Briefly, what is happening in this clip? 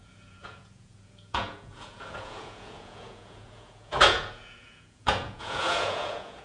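Putty knife scraping against a mud pan, working leftover Bondo glazing and spot putty, in about six short strokes.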